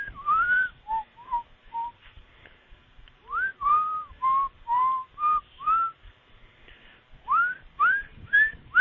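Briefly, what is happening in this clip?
A person whistling a tune in three short phrases of clear notes, most of them sliding up into their pitch, with brief pauses between the phrases.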